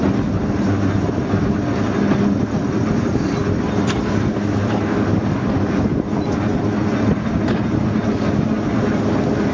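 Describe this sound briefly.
British Rail Class 11 diesel shunter running steadily under power, its engine giving a constant hum, with the rumble of the slowly rolling brake van and scattered clicks and knocks from wheels and couplings.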